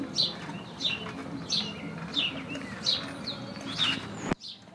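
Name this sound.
dog lapping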